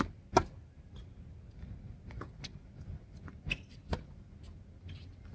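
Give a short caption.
Tennis rally on a hard court.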